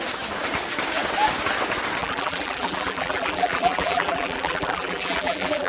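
Audience applauding steadily, with a few short bursts of laughter rising through the clapping.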